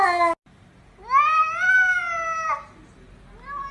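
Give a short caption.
Domestic cats meowing: two drawn-out meows.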